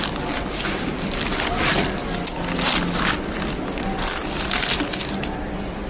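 Packaging of grout bags and a sack of tile adhesive crinkling and rustling as they are handled and shifted in a wire shopping trolley, in a series of short irregular bursts.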